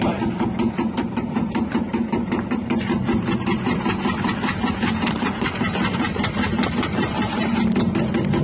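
Electric chip-slicing machine's 180-watt motor running with a steady hum, its rotating wavy blade cutting crinkle-cut slices with fast, evenly spaced ticks.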